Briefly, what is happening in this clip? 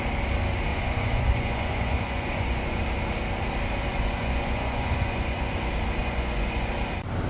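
Metro train's electrical equipment humming steadily: several steady tones over a low rumble.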